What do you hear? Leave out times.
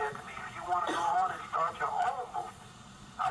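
Speech only: a person talking over a faint steady hum.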